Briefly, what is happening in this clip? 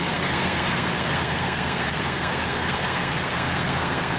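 Caterpillar 657 twin-engine scrapers and a push dozer working hard together while loading in a cut: a dense, steady drone of heavy diesel engines under load.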